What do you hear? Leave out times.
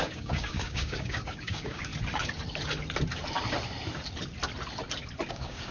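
Small waves lapping and trickling against a boat hull, with many small splashes and ticks.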